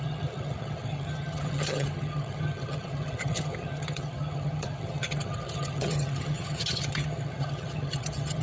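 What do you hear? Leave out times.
Scattered small clicks, taps and light scrapes as a smartphone's replacement display and frame are handled and pressed together by hand.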